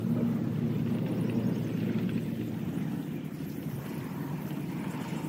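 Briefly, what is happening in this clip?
Outdoor ambience.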